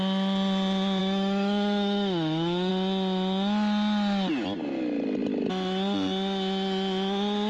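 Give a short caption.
Holzfforma G372XP Pro two-stroke chainsaw cutting through a log at full throttle, a steady high engine note.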